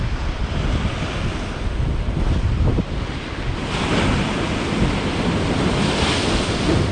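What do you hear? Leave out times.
Ocean waves breaking and washing over coastal rocks, with wind buffeting the microphone.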